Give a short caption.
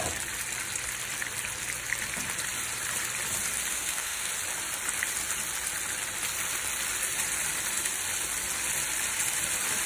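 Chicken leg quarters and pickles frying in oil in a nonstick pan.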